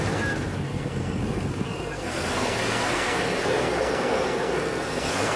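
Jeep TJ engine running with its intake breathing through the stock air box fed from the snorkel. It idles steadily, then about two seconds in it is revved up by hand at the throttle and held there until near the end.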